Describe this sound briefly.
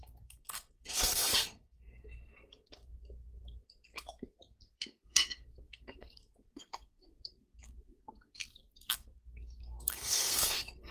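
Close-miked eating of jjapaghetti, black bean sauce instant noodles.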